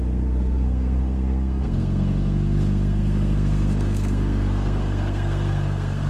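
Mitsubishi Lancer Evolution 6.5 Tommi Makinen Edition's turbocharged 2.0-litre 4G63 four-cylinder idling steadily through its exhaust; its tone shifts about one and a half seconds in.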